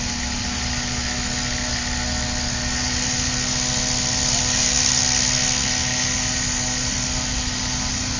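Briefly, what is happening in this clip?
Motor and propeller of a radio-controlled powered hang glider running steadily through its takeoff run, a distant buzz whose pitch edges up slightly. The onlookers think it is not at full throttle.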